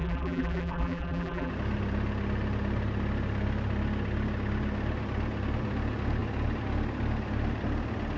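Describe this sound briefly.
JCB 508C telehandler's diesel engine running steadily as the machine drives slowly and turns.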